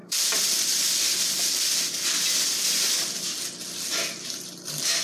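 Clear plastic packaging crinkling and rustling as it is pulled off a lamp cord by hand, starting abruptly just after the start and dying down near the end.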